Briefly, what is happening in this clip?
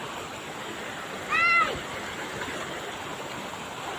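Shallow mountain river flowing steadily over rocks and stones.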